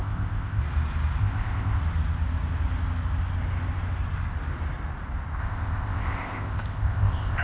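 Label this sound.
wind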